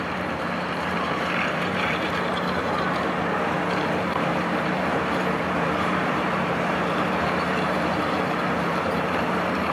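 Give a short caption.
Steady fast-food restaurant background noise.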